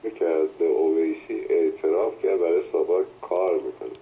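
Speech only: a caller talking over a telephone line, the voice thin with little low end.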